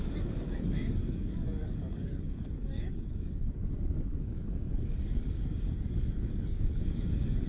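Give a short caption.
Wind rushing over the microphone of a camera on a tandem paraglider in flight: a loud, steady low rumble.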